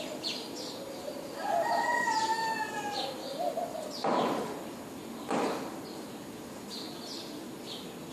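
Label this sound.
rooster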